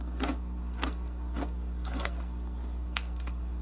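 Small crunchy ring-shaped snack chips being chewed: a few irregular crunches over a steady low hum.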